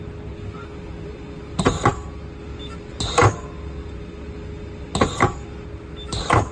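Battery tab spot welder firing through its electrodes onto a nickel tab on a rechargeable cell, a series of sharp crackling snaps, several in quick pairs, about a second to a second and a half apart, over a faint steady hum.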